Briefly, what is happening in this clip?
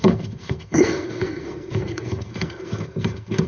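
Small metallic clicks and scrapes of water pump pliers and fingers working the brass nut on a cold-water flexi tap connector as it is undone.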